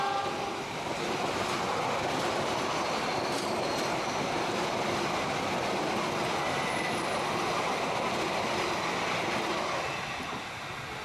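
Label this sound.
passenger train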